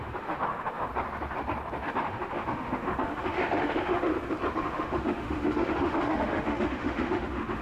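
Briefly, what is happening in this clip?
Steam-hauled train running past.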